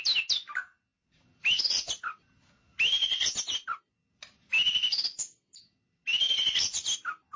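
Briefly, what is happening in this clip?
White-rumped shama (murai batu) singing.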